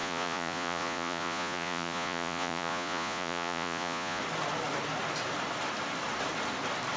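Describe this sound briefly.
Heavy rain pouring steadily onto trees and a wet concrete yard, a dense even hiss.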